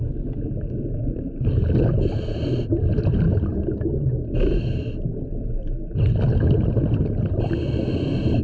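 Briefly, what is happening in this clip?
Scuba diver breathing through a regulator underwater.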